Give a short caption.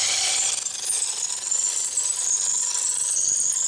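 A square wood blank spinning in the lathe is fed through a Veritas 3/8" dowel maker, its blade shaving the blank round with a loud, high squeal that wavers in pitch.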